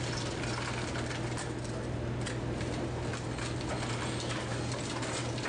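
Soda fountain dispensing into a large cup, with scattered clinks and rattles, over a steady low hum.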